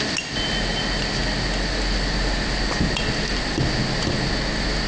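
Auto insertion machine for PCB assembly running: a steady hum and whine with a few sharp clicks, and a short beep about half a second in.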